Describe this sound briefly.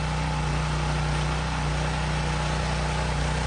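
Rear-tine rototiller's small gasoline engine running steadily under load as its tines churn sand into clay soil.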